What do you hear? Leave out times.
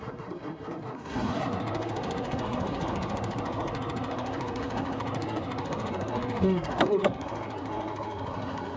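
Clicks and rustles of a fabric van cover being unclipped and the cab being worked.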